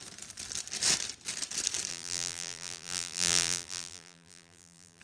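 Clear plastic bag crinkling and rustling as a pair of flat sandals is handled and taken out of it, loudest about a second in and again around three and a half seconds, then dying away.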